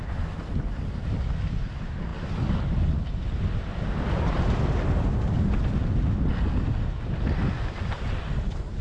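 Wind buffeting the microphone of a camera carried by a downhill skier: a continuous gusty rumble. Over it, the hiss of skis sliding on snow swells twice, in the middle and again near the end.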